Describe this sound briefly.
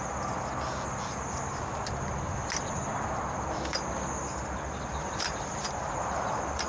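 A motor vehicle's engine running.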